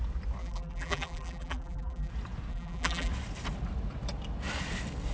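Paper food wrapper and takeout bag rustling and crinkling as they are handled, in two short bursts about three and four and a half seconds in, with a few faint clicks before them. Under it a low steady hum fills the car cabin.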